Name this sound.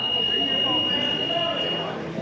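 buzzer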